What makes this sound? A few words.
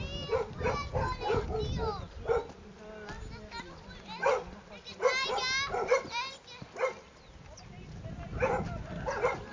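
dog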